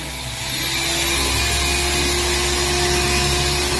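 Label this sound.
car polisher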